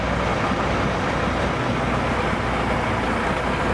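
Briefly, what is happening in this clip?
Heavy prime movers pulling B-double race-transporter trailers drive past, a steady, loud mix of diesel engine and tyre noise.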